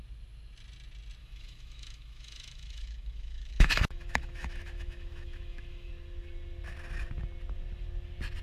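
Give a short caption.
Merlo telehandler engine running, heard from inside its cab as a steady low rumble.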